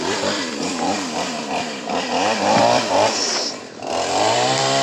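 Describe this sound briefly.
A small engine revving up and down over and over, its pitch rising and falling in smooth swells.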